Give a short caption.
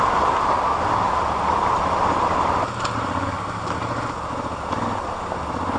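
A vehicle driving on a rough unpaved road.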